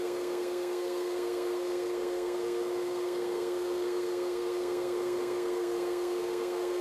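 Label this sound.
HVLP turbine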